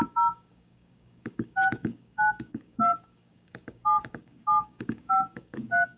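Samsung mobile phone keypad sounding DTMF touch-tones as a toll-free number is dialed: nine short two-note beeps with uneven pauses, each with a soft key-press click. The pairs are the digits 0, 0, 6, 9, 2, 7, 7, 5, 3, so two beeps near the start repeat the same tone, as do two about two-thirds of the way in.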